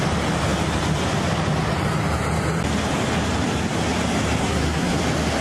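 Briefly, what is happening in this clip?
Channy 930 combine harvester running steadily under load while it cuts and threshes ripe paddy: a constant engine drone with dense mechanical noise over it, unbroken throughout.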